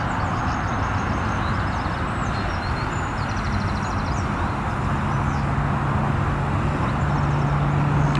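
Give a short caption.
Steady background rumble of distant road traffic.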